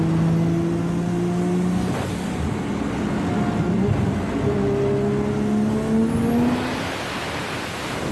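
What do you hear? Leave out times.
Nissan Pulsar GTI-R's swapped RB26 straight-six revving hard on a chassis dyno, its pitch climbing through the gears and dropping back at each shift.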